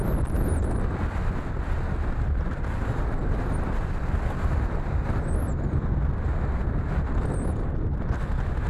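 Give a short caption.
Car driving steadily along a road: continuous engine and tyre noise with a deep rumble, heard from a camera riding on the car.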